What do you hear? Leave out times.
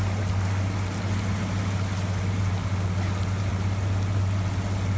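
A boat's engine running at a steady, unchanging pitch, with water and wind noise around it.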